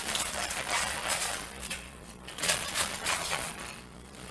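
Kitchen knife cutting through the thick base of a head of escarole on a wooden cutting board: faint, irregular crunching cuts through the stalk.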